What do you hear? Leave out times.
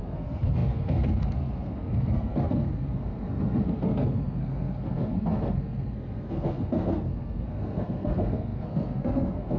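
Inside an N700S Shinkansen car running through a city: a steady rumble of wheels on rail with irregular clacks and knocks as the bogies cross joints and points.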